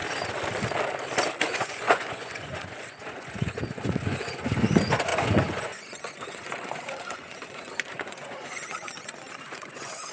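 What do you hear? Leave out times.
Plastic wheels of a child's pedal car rolling over a rough pebbly concrete lane: a rattling rumble full of small clicks.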